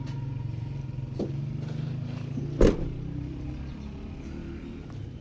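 Tailgate of a Toyota Land Cruiser Prado swung shut with one loud slam about two and a half seconds in, over a steady low engine hum.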